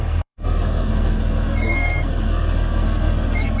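Farm tractor's diesel engine running steadily at low speed while it pulls a plastic-mulch-laying machine. The sound drops out for an instant near the start, and a brief high-pitched squeak or beep comes about two seconds in.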